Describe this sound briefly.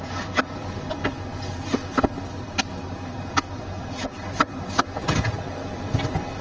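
A kitchen knife knocking on a wooden cutting board at irregular intervals as it slices through watermelon, with sharp clicks and taps over a steady low hum.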